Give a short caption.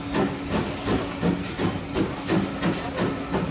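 Steam tank locomotive 41298, an Ivatt Class 2MT, pulling its train of coaches away from the platform.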